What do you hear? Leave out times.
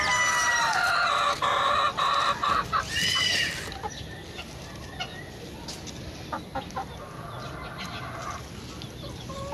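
A rooster crowing.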